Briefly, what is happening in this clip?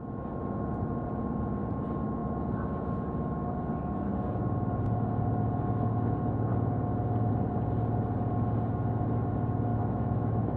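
Inside a Tobu Urban Park Line commuter train standing at the platform before departure: the car's onboard equipment gives a steady hum and whine.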